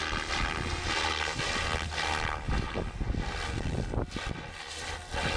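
SAB Goblin 570 electric RC helicopter flying past, its rotor and motor whine strong for the first couple of seconds and then fading as it moves away. Wind rumbles on the microphone.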